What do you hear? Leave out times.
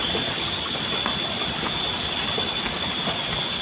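Forest insects calling steadily in several high, unbroken tones over a faint background hiss.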